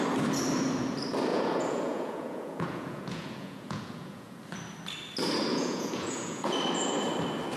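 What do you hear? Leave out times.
A tennis rally in a large indoor hall: about a dozen sharp racket strikes and ball bounces.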